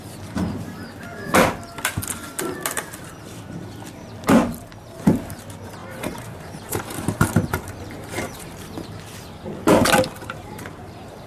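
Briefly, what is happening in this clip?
Axe strokes chopping and splitting firewood on a log chopping block.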